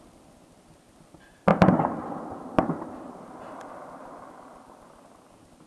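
Aerial firework shells bursting: two sharp bangs close together about one and a half seconds in and a third a second later, each followed by a long, echoing rumble that slowly dies away.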